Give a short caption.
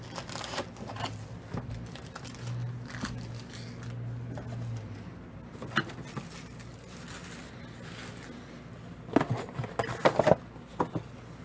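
A cardboard trading-card hobby box being torn open and its foil card packs pulled out and set down: quiet, scattered tearing, rustling and crinkling, with a few sharper clicks and taps.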